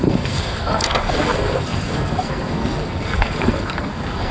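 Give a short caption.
Water sloshing and splashing around the legs of someone wading through a rocky river, with wind buffeting the microphone as a steady low rumble. A few brief sharper splashes stand out.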